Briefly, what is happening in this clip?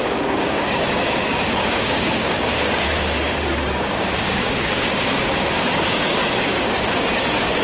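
Freight cars rolling past at close range, a steady loud rumble of steel wheels on rail with faint wheel squeal at times.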